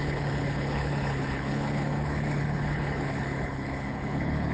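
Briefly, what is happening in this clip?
ATV on snow tracks running under way, its engine note stepping up and down with the throttle.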